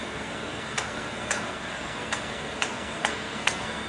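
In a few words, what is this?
hammer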